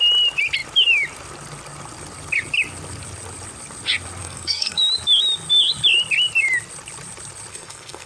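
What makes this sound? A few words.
magpie-robin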